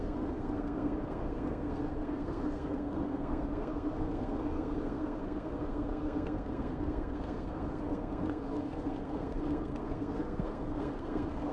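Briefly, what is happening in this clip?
A bicycle rolling steadily along a rough asphalt road.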